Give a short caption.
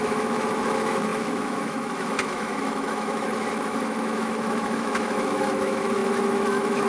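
Engine and road noise of a heavy vehicle heard inside its cab while driving, steady.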